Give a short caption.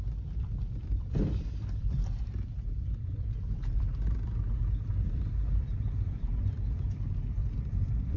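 Road and engine noise inside a moving car's cabin.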